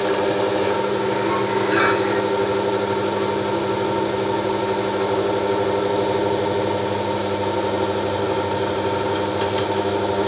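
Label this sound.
drill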